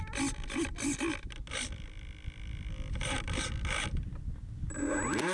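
Onboard an RC plane on the ground: the servos buzz in a run of short pulses, about three a second, and then the electric motor revs up briefly and winds back down near the end, with a low rumble underneath until then.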